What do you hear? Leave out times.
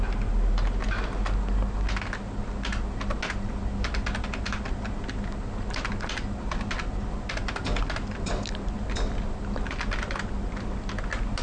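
Typing on a computer keyboard: irregular runs of quick keystrokes with short pauses between them, over a steady low electrical hum.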